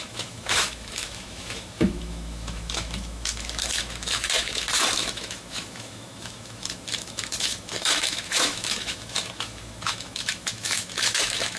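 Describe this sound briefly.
Foil trading-card pack wrappers crinkling in short, irregular bursts as packs are torn open and handled.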